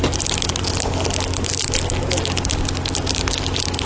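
Steady low hum of the fishing boat's engine, with frequent irregular crackles and clicks over it.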